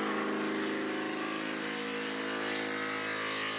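Woodworking machine running: a constant motor hum under a loud, steady rushing noise.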